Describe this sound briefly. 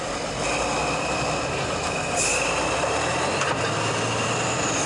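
Tatra 815 8x8 trial truck's diesel engine labouring under load as the truck crawls over rough, muddy ground.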